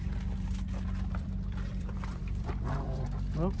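Semi truck's diesel engine idling with a steady low hum, with scattered light clicks and crunches over it. A voice comes in near the end.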